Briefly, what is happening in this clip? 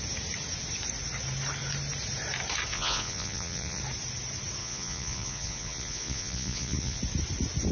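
Steady high-pitched chirring of insects, with a fast even pulse, under scattered faint clicks.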